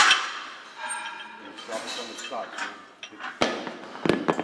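Loaded barbell with iron plates clanking against the metal rack of a preacher curl bench: one loud ringing clank at the start, then two sharper clanks near the end.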